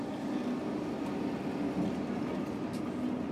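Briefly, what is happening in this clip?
An old Lisbon tram heard from inside the car as it runs along the rails: a steady rumble with a hum from the running gear, and a few light clicks and rattles.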